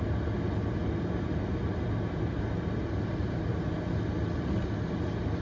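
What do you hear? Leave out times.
Freight train of autorack cars rolling past, a steady rumble of wheels on rail.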